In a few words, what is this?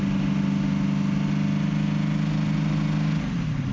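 car engine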